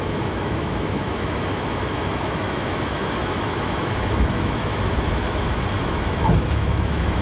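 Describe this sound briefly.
Cockpit noise of an ATR 72-600's Pratt & Whitney PW127M turboprops and airflow during the flare and touchdown.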